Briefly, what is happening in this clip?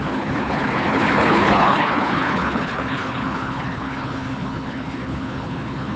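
Road traffic: vehicles passing one after another, each a swelling and fading rush of tyre and engine noise.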